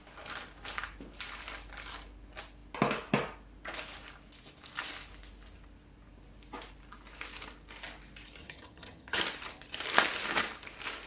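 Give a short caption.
Thin plastic zipper bags crinkling and rustling in irregular bursts as they are opened and a piece of braised pork belly is slid into one with metal tongs, with a few sharper clicks among them.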